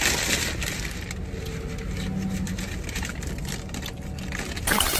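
Paper fast-food bag crinkling and rustling as it is handled and folded, over the low hum of a car interior. The sound cuts off suddenly to silence near the end.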